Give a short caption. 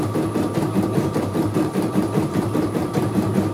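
CNY E900 computerized embroidery machine stitching a design, with a steady, rapid needle rhythm and a constant whine.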